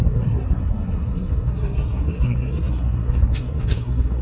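Wind rumbling on the microphone beside open water, with a few short bird chirps about halfway through.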